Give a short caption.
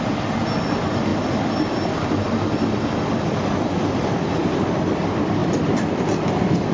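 Freight train of tank wagons rolling past close by behind a Colas Rail Class 70 diesel locomotive: a steady rumble of wheels with clickety-clack over the rail joints.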